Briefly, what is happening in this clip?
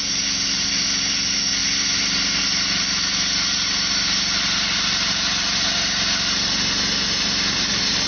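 PyroLance ultra-high-pressure water lance firing a jet through a wooden pallet.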